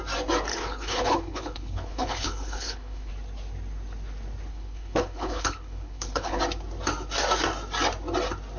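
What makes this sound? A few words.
spoon in pot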